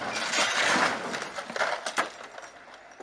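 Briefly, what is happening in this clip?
A car hoisted by a truck-mounted crane comes crashing down onto the road, a sudden loud crunching and scraping of metal with scattered sharp cracks.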